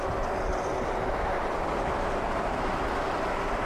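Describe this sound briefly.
Riding noise from a moving Super73 electric bike: wind buffeting the microphone and tyre noise from the road, with a faint steady hum. It gets suddenly louder a moment in.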